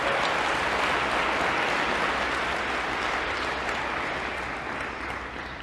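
Audience applauding, the clapping tapering off near the end.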